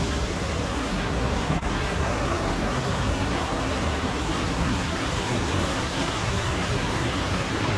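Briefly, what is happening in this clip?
White water pouring over a river dam's spillway, a loud, steady rush that stays even throughout.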